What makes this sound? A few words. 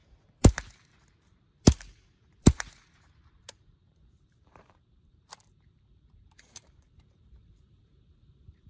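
rifle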